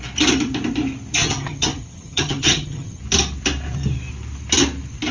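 Scattered clicks and knocks, about ten at uneven intervals, as the parts of a 2007 Ford Focus fuel pump module are handled and fitted together.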